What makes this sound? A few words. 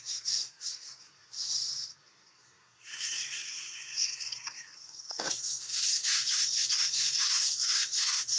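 scrub brush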